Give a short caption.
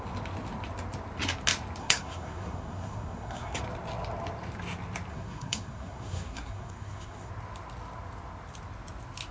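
Small survival-kit items being handled and packed into a plastic water bottle: scattered clicks and knocks.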